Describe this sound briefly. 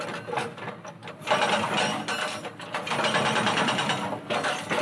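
Excavator-mounted hydraulic breaker hammering rock: a rapid, continuous chatter of chisel blows.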